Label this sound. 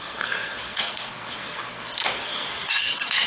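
cutlery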